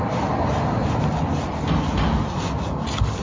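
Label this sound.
cloth rubbing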